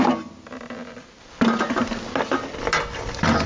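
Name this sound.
trowel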